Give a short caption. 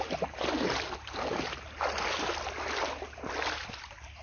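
Shallow river water splashing and sloshing close to the microphone in irregular surges, over a low steady rumble.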